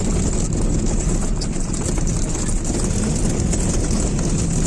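Loud, steady engine and road noise of a moving bus, heard from on board.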